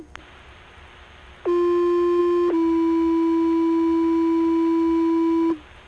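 Fire-dispatch two-tone sequential page tones heard over a Baofeng UV-5R scanner: a steady tone for about a second, then a slightly lower tone held for about three seconds that cuts off suddenly, over radio hiss with a faint click before and after. These are the alert tones that set off the firefighters' pagers ahead of a voice page.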